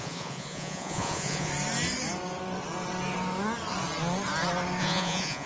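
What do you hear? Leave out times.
Several radio-controlled 2WD off-road buggies racing, their motors whining up and down in pitch as they accelerate and brake around the track.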